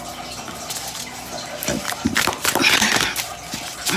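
Tarot cards being handled: after about two seconds of quiet room tone, a run of short clicks and rustles as a card is laid down and the deck is worked.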